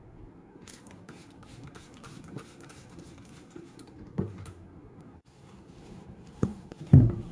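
Cleaning a plastic fridge crisper drawer with a trigger spray bottle: light clicks, spray squirts and scratchy rubbing on the plastic, with a few knocks, the loudest about six and a half seconds in.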